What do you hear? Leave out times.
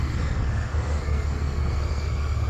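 Electric deep-drop fishing reel whining steadily as its motor winds line in against a fish on the bent rod, its pitch wavering slightly with the load, over a steady low hum.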